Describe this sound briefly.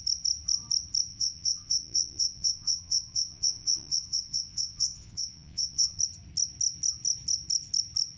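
Male two-spotted field cricket (jangkrik kalung) calling.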